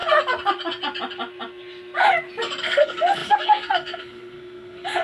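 People laughing in several bursts, with a steady hum underneath.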